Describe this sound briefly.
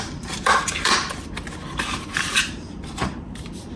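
Phone case packaging being handled and opened by hand.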